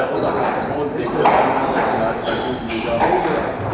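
Squash rally: the ball hit by rackets and striking the court walls, several sharp knocks a second or so apart, echoing in the court. Voices run underneath.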